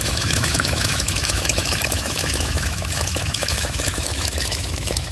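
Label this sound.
water pouring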